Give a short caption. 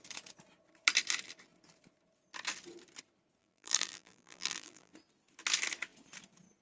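A hand squeezing and mixing boiled taro leaves with crab pieces and fried dry red chillies on a stainless steel plate.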